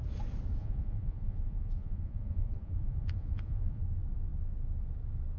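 Car driving in city traffic, heard from inside the cabin: a steady low rumble of engine and road noise. Two short, sharp clicks come close together about three seconds in.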